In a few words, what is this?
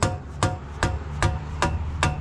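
hammer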